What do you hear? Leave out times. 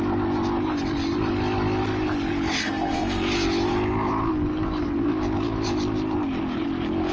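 Yamaha DT200R's two-stroke single-cylinder engine running at steady moderate revs under way, its pitch wavering gently with the throttle. A few short sharp knocks.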